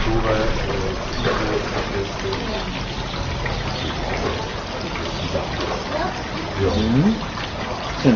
Poschiavo, bar + gelateria - Poschiavo, Bar + Gelateria
Bar, Gelateria, Kindergeräusche, sitzen in der Bar bei strömendem Regen, Puschlav, Südbünden
Poschiavo, Switzerland